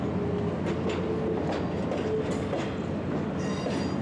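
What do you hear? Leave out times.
Passenger train of stainless-steel cars rolling past close by, steel wheels clacking over the rail joints in a steady rumble.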